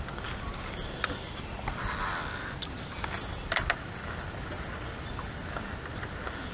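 Light clicks and small handling noises from a baitcasting rod and reel being worked by hand, with a sharp double click about three and a half seconds in, over a quiet outdoor background.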